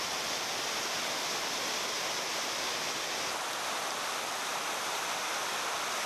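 River water rushing over a small concrete weir and through rocky shallows: a steady rush that cuts off suddenly near the end.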